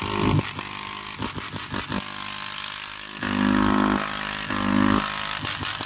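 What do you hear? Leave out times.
Motorcycle burnout: the engine revving hard with the rear tyre spinning against the ground.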